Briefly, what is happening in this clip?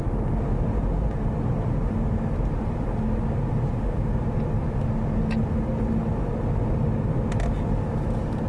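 Steady road and engine rumble from inside a moving car's cabin, with a low steady hum.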